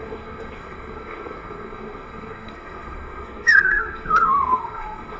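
Shower water running steadily over a wire birdcage and a plastic container. About three and a half seconds in, a loud, wavering whistle glides down in pitch over about a second and a half.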